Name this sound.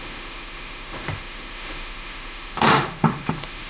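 gas stove igniter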